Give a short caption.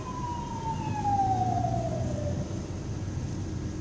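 Street traffic and engine rumble heard from inside a moving car.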